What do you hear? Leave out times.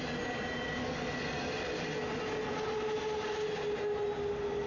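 Double-stack intermodal well cars rolling past.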